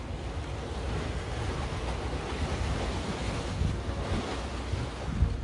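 Wind buffeting the microphone with the wash of the sea behind it, with stronger gusts near the end.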